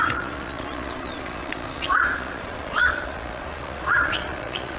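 A crow cawing four times: short calls, two close together in the middle.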